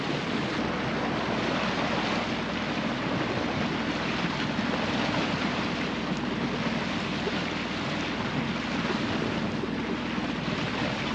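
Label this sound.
outboard motor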